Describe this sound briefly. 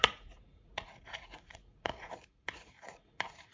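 Plastic tool scraping and crushing pressed eyeshadow in the wells of a plastic palette: many short, dry scrapes.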